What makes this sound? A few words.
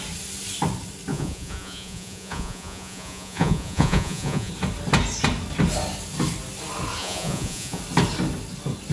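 spatula and pan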